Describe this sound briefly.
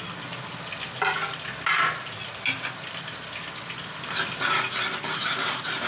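Metal spatula stirring spiced tomato masala as it sizzles in a metal pot, scraping the bottom, with several sharp clanks of the spatula against the pot.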